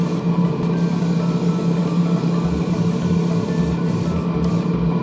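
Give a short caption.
Spray booth exhaust fan running with a steady hum and a hiss of moving air.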